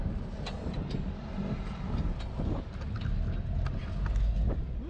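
A small open-sided vehicle running as it drives, with a steady low rumble and its frame and load rattling. Near the end there is a short pitched sound that rises and then falls.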